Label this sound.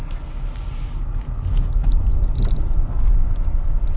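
car interior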